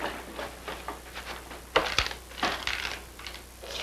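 Light rustling and handling noises with scattered small clicks and taps, and a sharper knock about two seconds in: a grocery delivery and a paper slip being handled on a kitchen counter.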